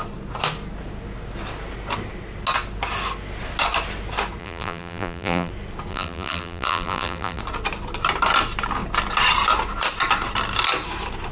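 Plastic Petri dishes of agar clicking and tapping against one another and the bench as they are unstacked and set out: irregular sharp clicks, coming thicker and faster near the end.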